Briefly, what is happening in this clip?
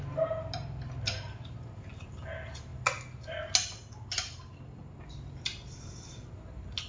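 Eating at the table: chewing, with about a dozen irregular sharp clicks of a metal spoon and chopsticks against a ceramic plate.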